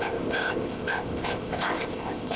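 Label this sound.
stirring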